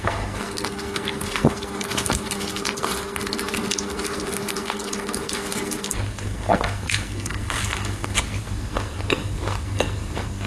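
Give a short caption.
Close-up mouth sounds of someone biting into and chewing a Burger King cheese meltdown burger: soft bites with scattered crunches and wet chewing.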